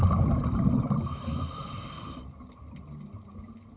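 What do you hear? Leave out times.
Scuba diver breathing through a regulator underwater.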